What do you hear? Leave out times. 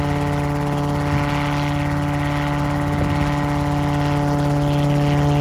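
Small helicopter running on the ground before takeoff, engine and main rotor turning steadily at speed. A steady hum of several tones with a rushing noise that swells and fades over it.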